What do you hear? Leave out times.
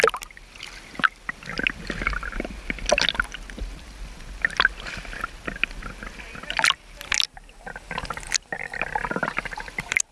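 Seawater sloshing and slapping around a camera held at the surface.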